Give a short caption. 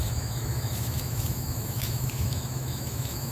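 A steady, high-pitched chorus of insects buzzing in late-summer woods.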